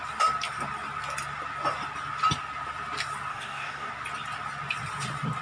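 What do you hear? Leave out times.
Close-up eating sounds: chewing, lip smacks and small wet clicks as fried chicken is torn apart by hand and eaten, with a few sharper clicks.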